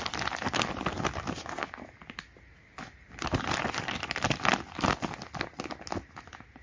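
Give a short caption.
Clear plastic bag holding a new Oregon saw chain crinkling as it is handled and pulled open by hand, in long bursts with short pauses.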